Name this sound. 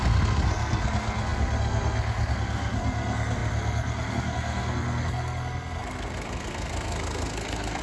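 tractor engine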